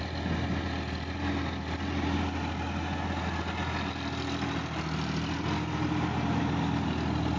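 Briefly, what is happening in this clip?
Sonalika DI-50 RX Supreme tractor's diesel engine running steadily as it works a flooded paddy field with a rotary tiller, growing louder as it comes closer, with water and mud churning.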